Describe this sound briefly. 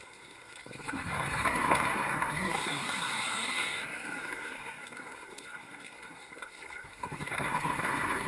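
Scuba diver's regulator underwater.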